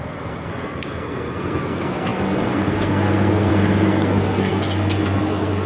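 A motor engine hums past, growing louder about two seconds in and easing off near the end, over a constant thin high insect whine. A few sharp clicks sound about a second in and again later.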